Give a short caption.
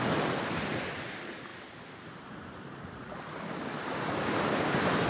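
Ocean surf.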